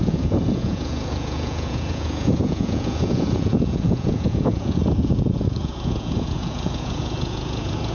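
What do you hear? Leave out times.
1949 Farmall Super A tractor's four-cylinder gasoline engine idling steadily. It is in good running order, which the owner sums up as "it runs great".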